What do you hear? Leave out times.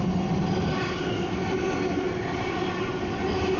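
Container freight train behind a Class 66 diesel running through at speed: a long, steady rumble of the container wagons' wheels on the rails. Several steady ringing tones sit above the rumble.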